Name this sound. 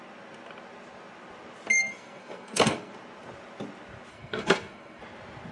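microwave oven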